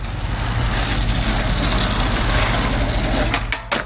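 Steady rumbling noise with a low engine-like hum, then a few sharp skateboard clacks a little before the end.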